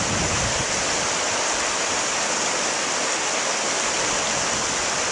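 Rushing mountain river: white water pouring over and between boulders in a steady hiss. Near the end it cuts out for an instant and comes back a little quieter.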